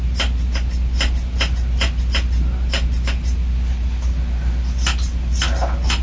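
Grooming scissors snipping a dog's fur: a run of faint, sharp snips, two or three a second, pausing for about a second and a half midway before starting again.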